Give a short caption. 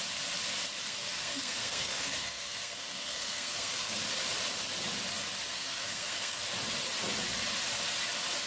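Chicken and potato pieces sizzling in oil and soy sauce in a wok, a steady hiss as the sauce is cooked down until dry.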